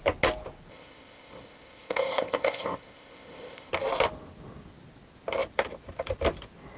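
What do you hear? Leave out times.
AA rechargeable batteries clicking and clacking as they are pressed into a plastic battery compartment, with the spare cells clinking together in the hand.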